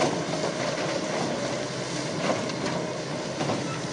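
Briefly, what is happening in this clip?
JCB JS200 LC excavator's diesel engine and hydraulics running steadily under load with a steady whine, as the log grapple works.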